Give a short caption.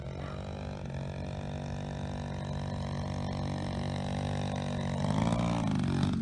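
Engine and propeller of a full-size radio-controlled Demoiselle replica running steadily and growing louder as it flies in low.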